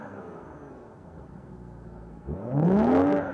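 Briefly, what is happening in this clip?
Exhaust of a BMW 640i's 3.0-litre twin-turbo inline six, idling and blipped by the throttle while parked.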